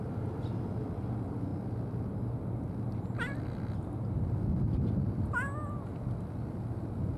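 A cat meowing three times in short calls a couple of seconds apart, the last two wavering in pitch, over steady low background noise.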